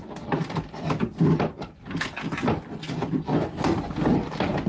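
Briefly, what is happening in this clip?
Irregular knocks, thuds and rustling as a peritoneal dialysis machine is handled and arranged on a small bedside table.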